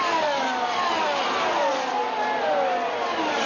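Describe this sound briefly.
Several 2017 Formula 1 cars, 1.6-litre turbocharged V6 hybrids, going past on the straight one after another, their engine notes overlapping and each dropping in pitch as it goes by.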